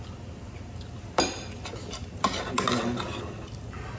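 Metal spoons clinking against a ceramic plate and a glass serving bowl as food is scooped and eaten: one sharp, ringing clink about one and a half seconds in, then a few lighter clinks about a second later.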